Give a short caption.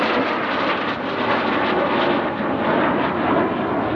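Jet noise from a Lockheed Martin F-35A's single Pratt & Whitney F135 afterburning turbofan in flight: a steady, dense rumble.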